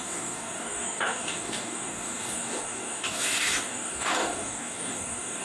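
Kitchen handling sounds of dishes and utensils: a light knock about a second in, a short rustle, then a sharper, louder knock a little later, over a steady faint high hiss.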